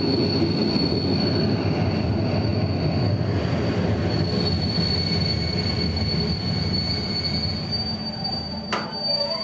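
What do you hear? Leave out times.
Passenger train rumbling along the track, heard from inside the carriage.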